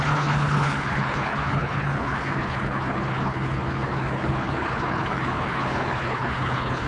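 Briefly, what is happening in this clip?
Alstom Citadis 403 tram passing close by through a curve: steady rolling noise with the low hum of its traction motors slowly shifting in pitch.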